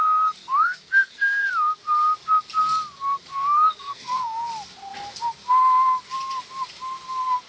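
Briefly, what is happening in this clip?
A person whistling a slow tune: one clear tone held in short notes with small slides up and down, broken by frequent sharp clicks.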